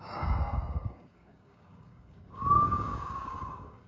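A man's heavy breathing while sitting neck-deep in ice water: two long, noisy breaths about a second and a half apart, the second with a thin whistle, as if blown through pursed lips against the cold.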